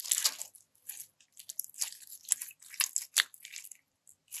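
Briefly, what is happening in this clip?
A clear plastic piping bag full of small polymer-clay slices crinkling and tearing as it is squeezed and pulled open.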